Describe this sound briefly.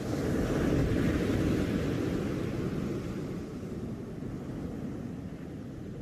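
Ocean surf.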